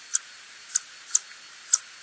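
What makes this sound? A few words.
bat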